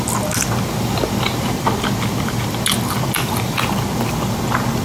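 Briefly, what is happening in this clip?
A person eating Chapagetti black-bean instant noodles.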